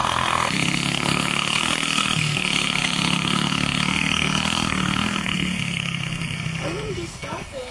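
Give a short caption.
Motorcycle engine running steadily, its pitch and level stepping up and down a few times as the throttle or gear changes.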